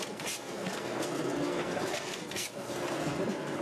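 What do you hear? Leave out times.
C-Pack VAC 929 net bagging machine running: a continuous mechanical clatter full of sharp clicks.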